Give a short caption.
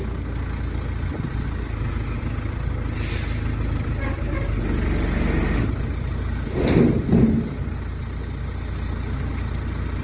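Mecalac 12MX wheeled excavator's diesel engine running steadily while it loads soil. Irregular knocks and bangs come as loads of soil and the bucket strike the metal tipper trailer.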